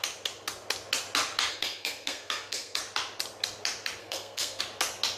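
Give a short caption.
Hands slapping a 5.5-pound lump of soft clay on a potter's wheel head to slap-center it.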